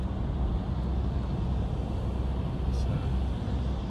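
Steady low road and engine rumble heard from inside a vehicle cruising on a highway.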